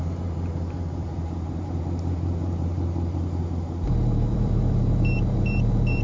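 A low steady rumble; about three and a half seconds in, a 40 Hz test tone starts through a pair of Memphis Audio MB1224 12-inch subwoofers in a sealed box and holds steady, much louder, while the amp puts out about 61 volts. Three short high beeps come from the multimeter about a second after the tone starts.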